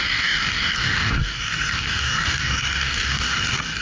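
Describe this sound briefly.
Zip line trolley pulleys running along the steel cable, a steady whirring with several high tones, over wind rumble on the camera microphone during the descent.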